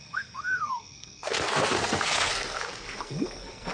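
A person jumping into a swimming pool: a sudden splash about one and a half seconds in, followed by a second or so of water washing and settling.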